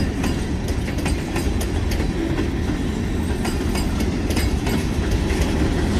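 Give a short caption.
Freight cars (boxcars, tank cars and covered hoppers) rolling past at close range: a steady low rumble of steel wheels on rail, with rapid clicking and clacking as the wheels cross the rail joints.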